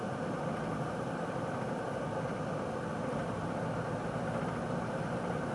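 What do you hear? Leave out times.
Land Rover driving along a snowy road, heard from inside the cabin: a steady engine drone with road noise that does not change.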